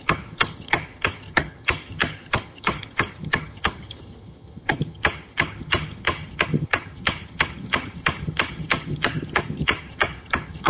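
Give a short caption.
Hafted stone axe chopping into the trunk of a small black walnut sapling: a steady run of quick, evenly spaced blows of stone into green wood.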